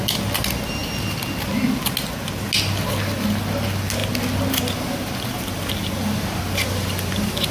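Small knife cutting into the base of a grafted cactus to separate it from its rootstock: a few sharp, crisp clicks as the blade bites into the tissue, the loudest a little under three seconds in, over a faint low hum.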